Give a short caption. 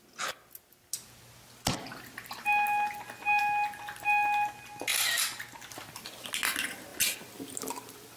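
Apple Photo Booth countdown heard from a video played over loudspeakers.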